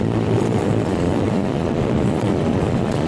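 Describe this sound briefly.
Steady low hum and hiss of background room noise.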